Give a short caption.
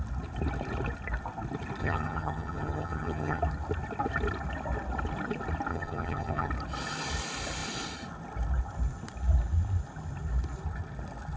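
Scuba diver's breathing heard underwater: gurgling rushes of exhaled bubbles and a few short hisses from the regulator, over a steady muffled underwater hum.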